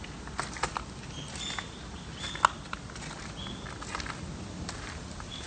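Footsteps on gravel, scattered light crunches and ticks, with a few short high chirps around one and a half and three and a half seconds in.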